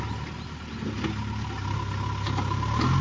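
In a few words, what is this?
backhoe loader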